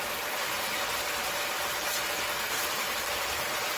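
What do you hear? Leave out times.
Steaks sizzling in a skillet, the pan juices bubbling, a steady hiss throughout. A few sharp clicks cut through it.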